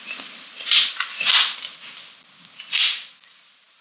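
A person getting up from a yoga mat and walking off barefoot on a wooden floor: clothing and body-movement rustles, heard as a few short, sharp swishes, the loudest about three seconds in.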